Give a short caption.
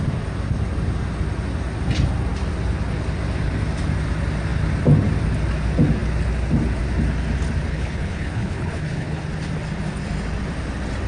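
Diesel engine of a grab lorry running steadily, with a couple of short hisses and a thud.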